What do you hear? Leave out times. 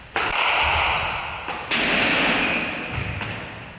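Squash rally: the rubber ball struck by rackets and smacking the court walls.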